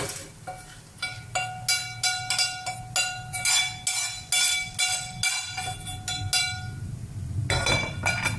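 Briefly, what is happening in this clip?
Slotted steel spoon scraping and tapping roasted spices out of a frying pan into a stainless-steel mixer jar. A few scattered clinks come first.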